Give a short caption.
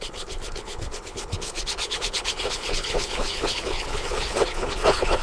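Fingers and a cloth rubbing leather cream into the upper of a leather boot.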